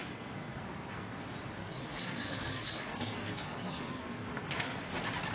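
A bird gives a quick run of about eight short, high, sharp chirps, starting about two seconds in and lasting about two seconds.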